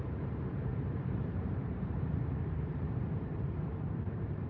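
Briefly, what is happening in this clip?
Steady low rumble of road and engine noise inside a car's cabin at highway speed.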